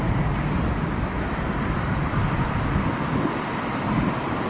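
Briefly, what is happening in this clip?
Steady low rumble of jet airliner engines and road traffic from motorbikes and a car passing beside an airport perimeter fence.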